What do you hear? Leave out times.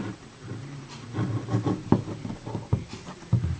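Handling noise of a small hand-held model revolver: soft rubbing and rustling as it is turned in the fingers.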